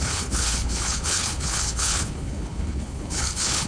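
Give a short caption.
A mashed-potato-coated corn dog rolled back and forth on a ceramic plate.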